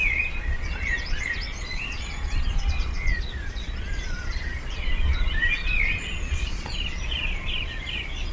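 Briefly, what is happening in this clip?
Small birds chirping and twittering.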